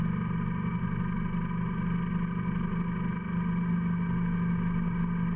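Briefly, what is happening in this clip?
Motorcycle engine running steadily at cruising speed, with wind rush, heard from behind the windshield.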